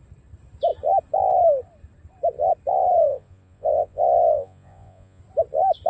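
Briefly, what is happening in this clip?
Spotted dove cooing.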